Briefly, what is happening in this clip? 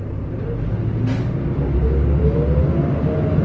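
City bus engine and drivetrain running, heard from inside the cabin.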